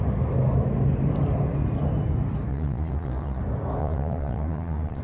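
Steady low rumble of outdoor background noise, with a few faint short high chirps.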